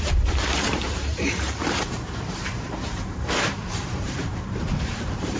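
Fabric rustling and rubbing as a ground cloth, sleeping pad and sleeping bag are folded over and rolled into a bedroll, with a dull thump about half a second in.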